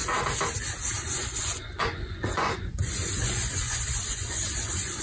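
Ink blending brush rubbing in circles over a stencil on paper, pushing Distress ink through it, a soft scratchy brushing with a few light taps.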